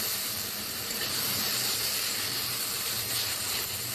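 Jujubes frying in hot oil in an iron kadai, a steady sizzling hiss as they are stirred with a spatula.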